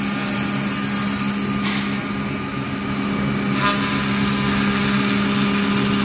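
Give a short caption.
CNC router's water-cooled spindle milling aluminium sheet.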